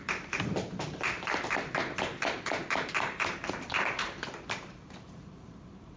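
A small group of people clapping, beginning at once and fading out after about five seconds.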